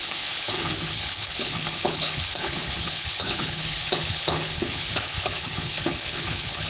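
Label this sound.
frying food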